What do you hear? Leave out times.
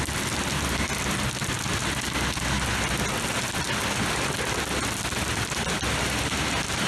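Extremely heavy summer downpour.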